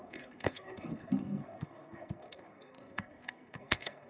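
Typing on a computer keyboard: quick, irregular keystroke clicks, a few louder than the rest.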